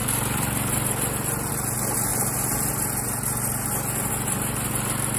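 Small general-purpose petrol engine on a home-built radio-controlled lawn mower running steadily at an even, low hum while the mower drives slowly.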